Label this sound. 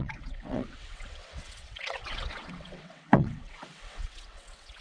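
canoe paddle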